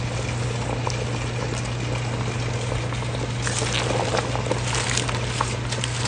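Water boiling in a stainless steel pot of spinach leaves as they steam, an even bubbling hiss with scattered small pops, over a steady low hum.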